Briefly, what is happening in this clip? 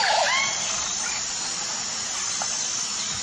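Birds calling over a steady high insect-like drone.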